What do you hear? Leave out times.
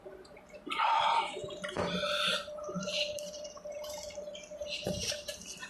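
Close-up wet chewing and lip smacking of someone eating samosa and fish curry by hand.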